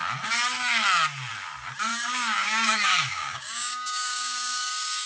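Handheld electric rotary tool cutting through a hard plastic toy car shell. Its motor whine sinks and climbs back in pitch over and over as the bit cuts, then runs at a steady pitch near the end.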